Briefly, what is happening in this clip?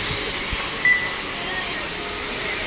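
Electric 1/12-scale on-road RC race cars running on the track: a steady high whine and hiss of their motors and tyres.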